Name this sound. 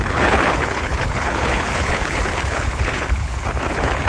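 wind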